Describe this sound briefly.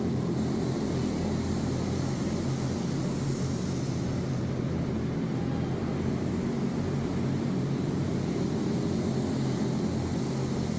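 A pack of small racing karts running laps together, their Briggs & Stratton Animal single-cylinder engines blending into one steady, continuous drone, heard inside a large arena hall.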